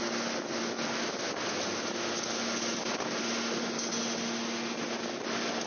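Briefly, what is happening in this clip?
Y13-5000 forging press running: steady, loud machine noise with a low hum that drops out and returns several times, without distinct hammer blows.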